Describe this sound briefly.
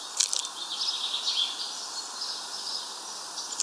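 Irregular sharp clicks and taps of a white wagtail pecking among sunflower seeds and husks on a wooden feeder tray, with birds chirping in the background.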